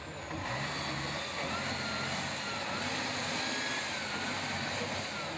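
Tatra trial truck's diesel engine working hard under load as the truck climbs a steep dirt slope, its pitch rising and falling as the throttle is worked.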